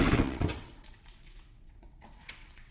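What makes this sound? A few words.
cordless screwdriver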